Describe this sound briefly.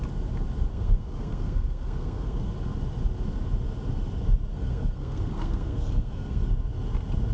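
Car interior noise while driving slowly on a rough dirt track: a steady low rumble of engine and tyres, with a couple of sharper knocks from the bumpy road surface.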